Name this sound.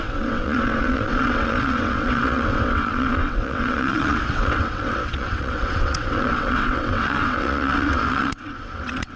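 motorcycle engine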